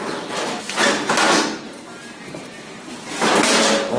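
Two short knocks or clunks, about a second in and near the end, the second the louder, with faint handling noise between.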